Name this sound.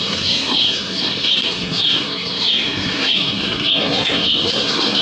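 bird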